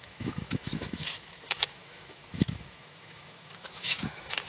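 Tarot cards being handled and flipped through: soft rustles and light thumps of the card stock, with a few sharp little clicks as cards snap against the deck.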